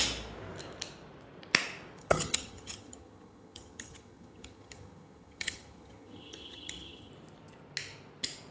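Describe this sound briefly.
Steel pliers clicking and scraping as they grip and pry at a 9-volt battery's metal top and snap terminals.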